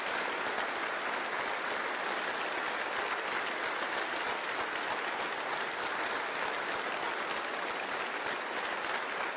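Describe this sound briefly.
A large congregation applauding.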